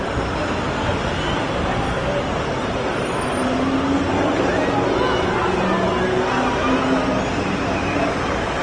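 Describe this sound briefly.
Steady street traffic: cars passing through an intersection, engines and tyre noise blending into a constant hum.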